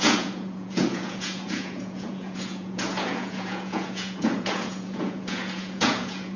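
Irregular knocking and scrabbling as a small dog paws at a plastic pet carrier, the carrier rattling under it, with a steady low hum underneath.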